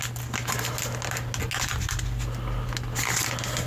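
Foil trading-card booster pack wrapper crinkling and crackling as it is handled and torn open, with a denser run of crinkles about three seconds in.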